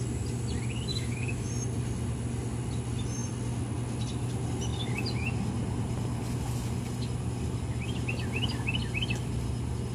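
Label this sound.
songbird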